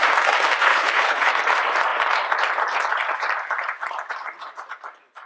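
Audience applauding: steady clapping that thins out over the last couple of seconds into a few scattered claps, then stops.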